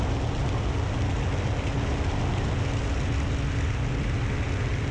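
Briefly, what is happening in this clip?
Wind rushing over the onboard camera of a Carbon-Z Cessna 150 RC floatplane in flight, with the model's electric motor and propeller humming steadily underneath.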